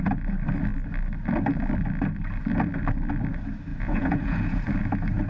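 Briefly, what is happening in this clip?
Surf lifesaving boat in the surf: wind and water make a loud, steady low rumble on the boat-mounted microphone, with irregular sharp knocks and slaps throughout.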